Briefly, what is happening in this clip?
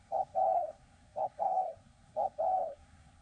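Spotted dove cooing.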